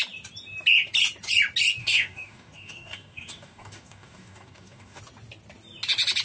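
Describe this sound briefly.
Blue-winged leafbird (cucak cungkok) singing vigorously.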